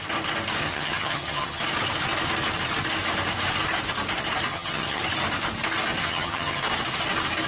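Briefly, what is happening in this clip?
Heavy rain mixed with hail falling on a wooden deck, railing and yard.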